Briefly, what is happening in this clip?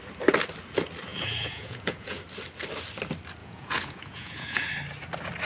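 Cardboard box of a replacement air filter being handled and opened by hand: scattered light knocks, taps and papery scraping and rustling.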